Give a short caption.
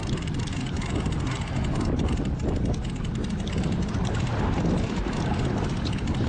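Outboard motor running steadily at trolling speed, with wind on the microphone and water churning in the wake.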